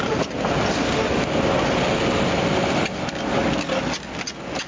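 Crawler excavator travelling, with the noise of its steel tracks running over sand and gravel and the diesel engine beneath. It dips briefly about three seconds in and eases near the end.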